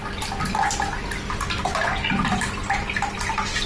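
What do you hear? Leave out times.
Water trickling and dripping continuously in small irregular plinks, over a faint steady electrical hum.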